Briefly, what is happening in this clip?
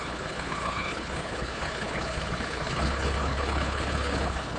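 Backhoe loader's diesel engine running steadily.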